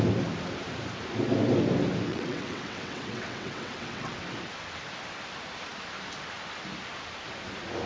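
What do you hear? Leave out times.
Thunder over steady rain.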